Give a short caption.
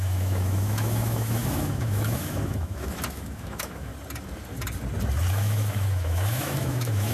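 1976 Ford Bronco's V8 running under load through its new exhaust, heard from the cab while driving.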